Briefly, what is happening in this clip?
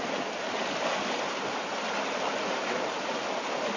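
Steaming mud pot churning with a steady rushing hiss.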